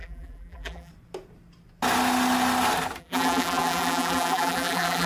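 Allure electric sewing machine stitching a seam. After a few light clicks, the machine starts running about one and a half seconds in, stops for a moment a second later, and then runs again until near the end.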